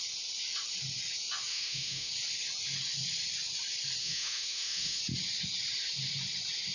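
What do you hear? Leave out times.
Gravity-feed compressed-air spray gun spraying paint onto a car door.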